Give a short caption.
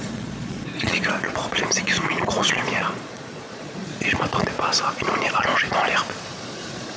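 Whispered speech: several short whispered phrases with quiet gaps between them.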